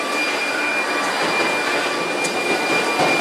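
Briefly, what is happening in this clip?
Tokyo Metro 13000 series electric train approaching and running past on the rails.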